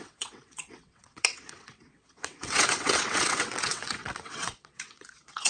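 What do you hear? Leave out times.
Doritos Loaded Pepperoni Pizza tortilla chips being bitten and chewed close to the microphone, crunching, with the crisp snack bag rustling in several louder bursts as it is handled and reached into.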